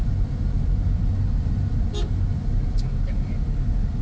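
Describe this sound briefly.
Steady low rumble of road and engine noise inside a car moving through dense city traffic, with several short horn toots from the surrounding cars and motorbikes.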